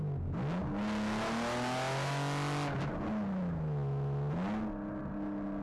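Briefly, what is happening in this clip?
BMW E30's swapped-in M50B25 2.5-litre inline-six pulling hard through the gears, heard from inside the cabin: the engine note climbs, drops sharply at each of three upshifts.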